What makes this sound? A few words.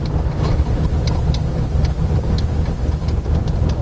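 nut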